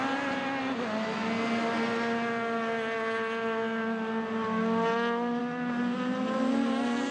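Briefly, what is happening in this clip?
Rally cars' four-cylinder engines driven hard through corners, one car after another: a Skoda Fabia RS Rally2 and a Renault Clio S1600. The engine pitch climbs and drops over and over as the drivers accelerate, change gear and lift off.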